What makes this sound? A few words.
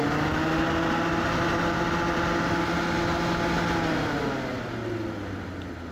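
radiator fan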